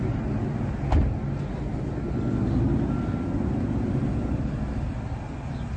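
Steady low rumble of road traffic and running vehicles, with a single sharp knock about a second in.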